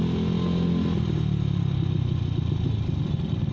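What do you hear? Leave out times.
Honda Vario 110 carburettor scooter's single-cylinder four-stroke engine through an AHM racing exhaust, heard while riding: the engine pitch rises and falls again and again as the throttle is opened and eased.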